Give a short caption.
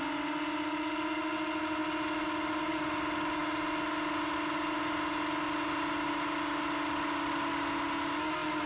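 FPV quadcopter's brushless motors and propellers whining as heard from the onboard camera.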